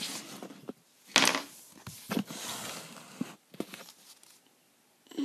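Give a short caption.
Handling noise: irregular rustling and scraping as a small plastic model horse is moved by hand and the phone is shifted about.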